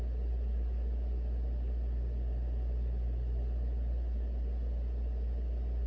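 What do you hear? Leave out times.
A steady, even low rumbling hum with no speech and no changes. It is the continuous background noise under the recording.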